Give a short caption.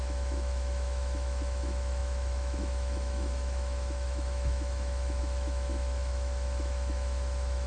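Steady electrical hum: a strong low drone with several faint steady higher tones and hiss above it, unchanging throughout.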